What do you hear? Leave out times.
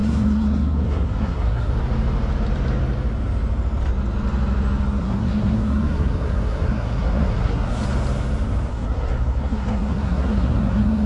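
Heavy truck's diesel engine heard from inside the cab while it drives at road speed.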